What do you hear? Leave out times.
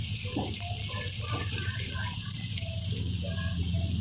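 Spring rolls sizzling as they fry in hot oil in a steel wok: a steady hiss with small scattered pops over a low hum.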